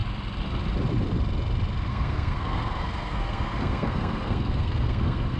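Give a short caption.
Motorcycle engine running steadily while riding along a dirt road, with tyre rumble and wind noise mixed in.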